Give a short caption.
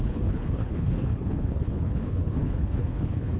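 SYM scooter's engine running as it pulls away and picks up speed in traffic.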